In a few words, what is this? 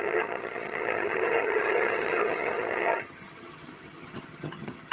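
radio static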